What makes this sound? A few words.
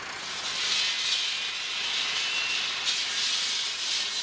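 circular saw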